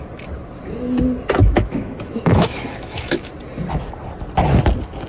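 Things being handled inside a car cabin: a few knocks and rustles, the loudest about one and a half seconds in.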